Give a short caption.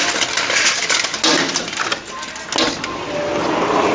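Two sharp knocks.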